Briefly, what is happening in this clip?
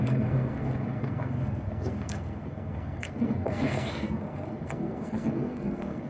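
Close-miked chewing and mouth sounds of a man eating rice and boiled beef by hand, with wet lip smacks and clicks throughout.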